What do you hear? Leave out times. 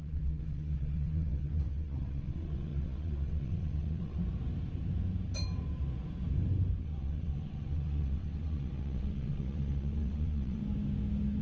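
Diesel multiple unit running along the line, heard from the driver's cab: a steady low rumble of engine and wheels on the track.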